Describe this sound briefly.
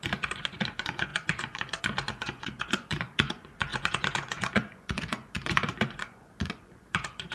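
Typing on a computer keyboard: runs of rapid key clicks broken by short pauses.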